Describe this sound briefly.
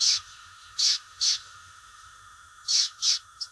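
Common waxbill (bico-de-lacre) calling: a single sharp note.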